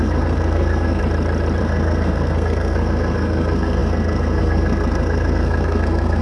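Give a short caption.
Motor vehicle engine idling, a steady even drone with no change in speed.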